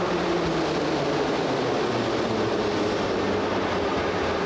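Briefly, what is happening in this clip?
Moscow Metro train approaching the platform, its running noise loud and steady.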